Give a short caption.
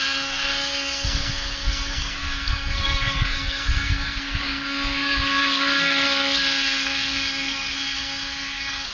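Small electric RC speedboat motor (iOcean Tiger Shark) running at its higher power setting.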